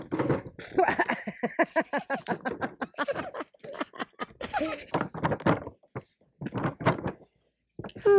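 A young child laughing and giggling in quick bursts, then a loud exclamation with falling pitch near the end.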